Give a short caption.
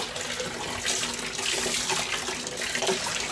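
Water running steadily from a tap into a plastic bucket and being poured from a mug over a wet dog, splashing onto the tiled floor.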